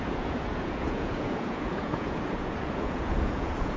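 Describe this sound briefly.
Shallow, rocky river running over stones at a ford: a steady, even rush of flowing water.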